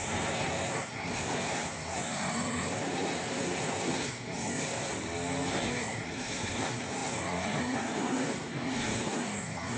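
Husqvarna 542RBS backpack brush cutter's two-stroke engine running at high revs with the nylon trimmer line whirring through short grass. The engine note dips and recovers about once a second as the head sweeps from side to side under load.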